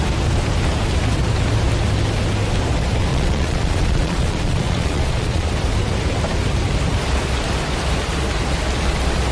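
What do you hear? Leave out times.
Steady pouring rain, an even hiss that holds at the same level throughout.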